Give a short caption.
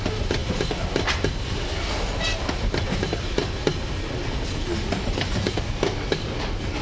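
Container wagons of a freight train rolling past close by: a steady low rumble of steel wheels with constant clickety-clack over the rail joints.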